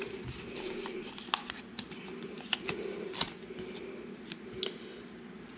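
A folded Goldback gold-foil note being handled and creased between fingers: a scatter of short, sharp crinkles and clicks.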